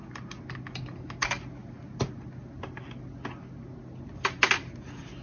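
Scattered small plastic clicks and taps from handling a hand-crank LED lantern, as its charger plug and fold-down crank handle are worked. The sharpest click comes about two seconds in, and a quick pair of clicks comes near the end.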